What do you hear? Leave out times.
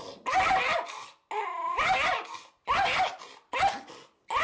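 A schnauzer growling.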